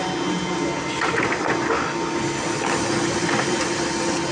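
Canon imageCLASS MF244DW laser printer running a duplex engine test print: a faint steady mechanism hum with a few sharp clicks from the paper feed between one and three seconds in, and another click near the end.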